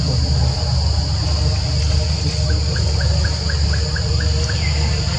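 Steady, high-pitched insect drone, like crickets or cicadas, over a low rumble. About two and a half seconds in there is a quick run of about nine short chirps, some five a second.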